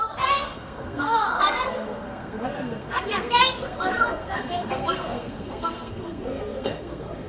Bangbae District, Family Meeting on a Holiday, children playing a traditional game
27 September 2019, ~18:00